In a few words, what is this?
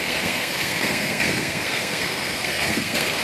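wind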